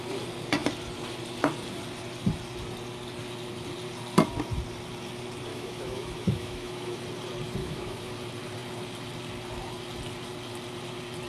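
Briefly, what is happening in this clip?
Chicken pieces frying in oil in a metal wok with a steady sizzle.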